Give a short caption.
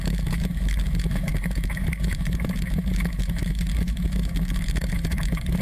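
Steady low rumble of mountain-bike tyres on a gravel track, mixed with wind buffeting the mounted camera's microphone.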